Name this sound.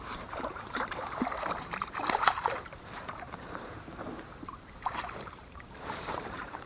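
fish splashing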